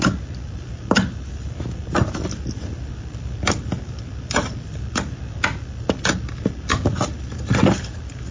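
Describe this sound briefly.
Sticky clicks and small pops of green gel slime, the insides of a mesh squeeze ball, as a plastic doll and fingers are pressed into it and pulled away.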